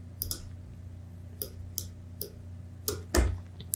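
Several faint, scattered clicks of a computer mouse against near silence.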